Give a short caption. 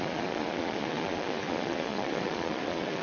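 Mountain stream rushing over shallow stony riffles, a steady even rush of water.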